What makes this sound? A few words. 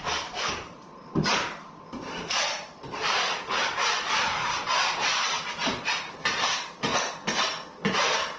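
drywall knife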